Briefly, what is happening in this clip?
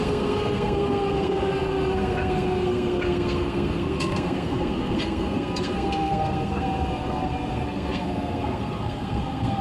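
Mitsubishi IGBT VVVF inverter and traction motors of a JR West 223 series 2000-subseries electric train, the motor whine made of several tones that fall slowly and steadily in pitch as the train slows. Under it is a steady rail rumble, with a few sharp clicks from the wheels.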